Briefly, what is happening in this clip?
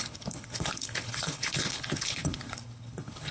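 Thick slime being stirred and folded with a wooden craft stick in a stainless steel bowl while activator is worked in.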